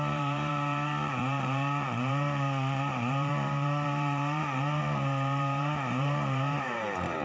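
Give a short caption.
Two-stroke chainsaw idling unevenly.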